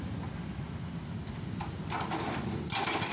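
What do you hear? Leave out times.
Hydraulic breaker on a Kobelco excavator hammering rapidly into the road pavement, with the excavator's diesel engine running underneath.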